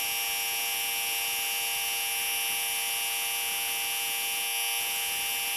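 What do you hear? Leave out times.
Electric piston air compressor running, with a hopper spray gun blowing out cork coating: a steady, buzzy, many-toned sound.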